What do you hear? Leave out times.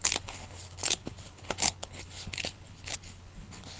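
Perforated edge of a paper mailer being torn off by hand: a run of short, irregular paper rips and crackles.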